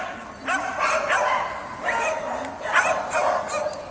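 A dog yipping and whining excitedly: a quick series of short, high calls that bend up and down in pitch, two or three a second.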